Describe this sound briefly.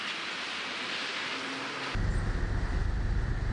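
A Belarus-built Stadler tram approaching a stop slowly.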